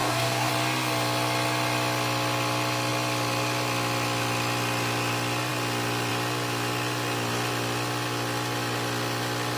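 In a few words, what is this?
sawmill engine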